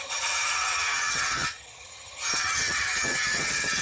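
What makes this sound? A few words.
angle grinder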